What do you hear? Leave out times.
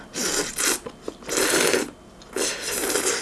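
A person slurping ramen noodles.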